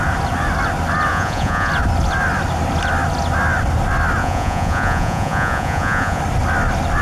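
A bird calls over and over, about two harsh calls a second for some eight seconds, over the low, steady rumble of a distant ALCO diesel locomotive's engine.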